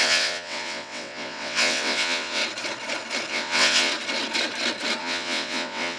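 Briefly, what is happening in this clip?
Washmatic toy washing machine running with cookies inside: a small electric motor hums steadily while the cookies rattle and scrape hard against the plastic drum.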